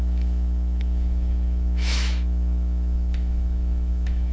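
A steady low hum runs underneath. About two seconds in comes one short, noisy breath, with a few faint clicks scattered around it.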